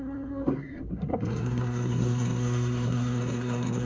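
MakerBot Replicator+ 3D printer's motors whining steadily as the print head and build plate move into position at the start of a print, with two short knocks about a second in. It then settles into a steady hum as the extruder begins heating.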